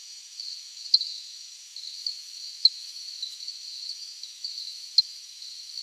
Costa Rica - Alternating tink frogs in stereo
Two tink frogs tinking. Recorded on walk between Playa Cocles and Puerto Viejo de Talamanca. Zoom H2 with highpass filter post-processing.